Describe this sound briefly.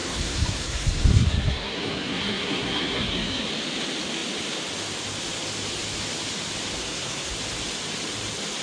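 Steady rush of a small drainage-outfall waterfall spilling onto rocks into a shallow river.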